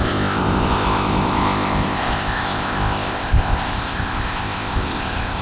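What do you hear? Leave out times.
Steady road and engine noise of a car driving on a highway, picked up by a dashcam microphone.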